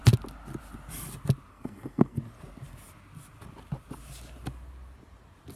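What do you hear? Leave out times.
Handling noise from a handheld phone's microphone.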